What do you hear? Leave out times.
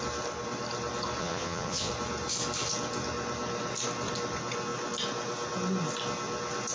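Wet mouth sounds of sucking on a peeled lemon slice.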